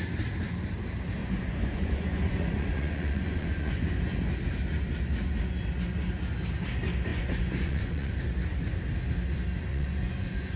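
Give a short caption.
Mixed freight train of hoppers, boxcars and tank cars rolling past close by: a steady, loud rumble of steel wheels on rail.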